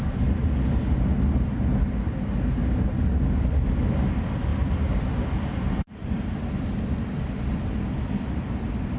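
Steady low rumble and rushing noise inside the passenger cabin of an E6 series Shinkansen running at about 320 km/h. The sound cuts out for an instant a little after five and a half seconds in, then carries on slightly quieter.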